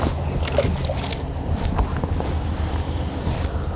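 A boat's motor running with a steady low hum, with light clicks and taps of tackle being handled on the deck.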